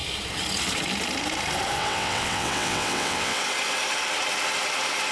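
3D-printed Pelton turbine spinning up as the hose water jet is turned on against its buckets: a rush of spraying water about half a second in and a whine rising in pitch, then a steady whirring spray as the turbine runs its 12-volt motor as a generator.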